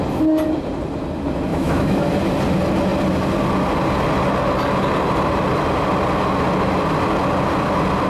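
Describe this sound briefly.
Diesel railcar (Sanriku Railway 36-100 series) running, heard from inside the cab.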